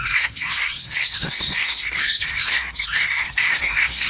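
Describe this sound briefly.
Dense, loud chorus of many small birds chirping and twittering in rapid, overlapping high calls: a bird-lure (suara pikat) recording played to draw birds in.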